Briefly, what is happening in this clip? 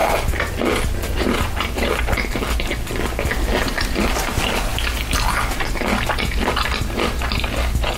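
Close-up crunching and chewing of an air-fried pickle spear in a hot Cheetos coating: irregular crisp crunches as the crust breaks, with softer chewing between them.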